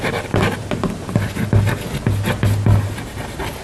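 Chalk on a chalkboard while a word is written: a quick, irregular run of light taps and short scratches as the strokes are made.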